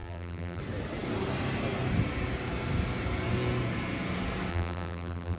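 A motor vehicle passing by: its engine and road noise swell from about half a second in, peak in the middle and fade toward the end.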